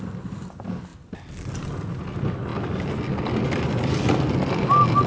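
A steady jumble of low workshop noise from handling and assembling, swelling slowly. Near the end a person whistles a few short notes.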